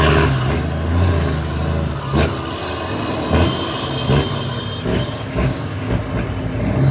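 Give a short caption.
Cummins ISX straight-six diesel in an International ProStar truck pulling steadily under load.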